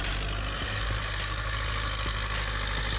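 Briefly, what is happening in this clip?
Zetor 6911 tractor's four-cylinder diesel engine running steadily under load while it pulls an offset disc harrow through ploughed soil.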